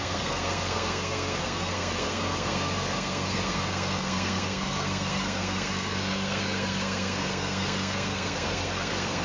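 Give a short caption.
Diesel engine of a farm machine running steadily.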